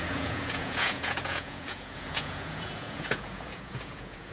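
Low, steady rumble of a motor vehicle's engine running close by, loudest in the first second or so, with brief rustles and knocks of a cardboard box being handled.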